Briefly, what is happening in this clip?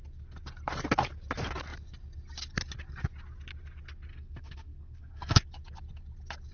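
Screwdriver and small RC car parts being handled on a workbench: scattered clicks, taps and short scrapes of screws, plastic arms and a carbon fiber chassis plate, over a steady low hum.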